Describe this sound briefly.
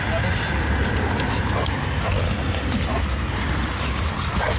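Dogs moving about close by: scattered light clicks and taps over a low steady rumble.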